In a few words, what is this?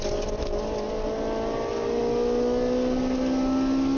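car engine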